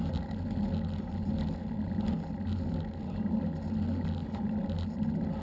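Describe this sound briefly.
Steady low rumble of wind buffeting an action camera's microphone on a moving bicycle, mixed with tyre noise on asphalt.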